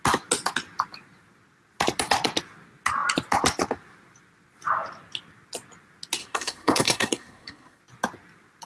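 Typing on a computer keyboard, in quick runs of keystrokes with short pauses between them.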